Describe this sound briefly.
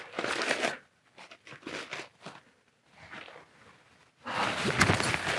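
Nylon tent fabric and a padded jacket rustling and crinkling in irregular bursts as the inner tent is handled.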